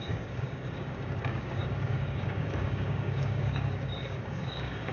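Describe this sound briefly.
Vehicle engine running steadily with road noise while driving along a paved road, a low, even hum.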